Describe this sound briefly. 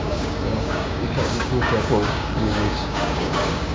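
Microfiber cloth wiping across a car's painted bonnet, giving several short soft swishes over a low steady hum.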